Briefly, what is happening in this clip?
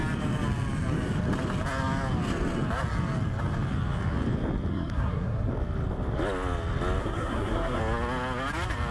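2015 KTM 125 SX single-cylinder two-stroke dirt bike engine being ridden hard, revving up and easing off over and over.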